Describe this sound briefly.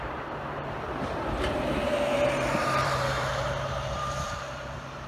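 ATR 72 twin-turboprop airliner taxiing.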